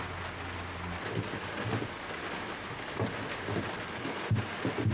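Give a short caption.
Scattered light knocks and taps of hands working a plastic water hose and its fittings at a small water pump inside a wooden cabinet.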